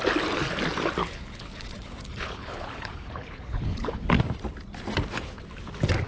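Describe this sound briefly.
Water sloshing and lapping against a fishing kayak's hull, with scattered knocks and clicks of gear against the boat.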